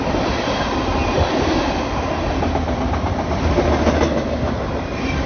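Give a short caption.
Canadian Pacific freight train passing.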